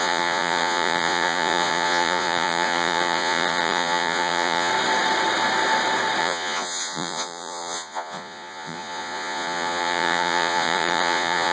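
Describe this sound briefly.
Automated laser marking station running: a steady machine noise with a constant high whine.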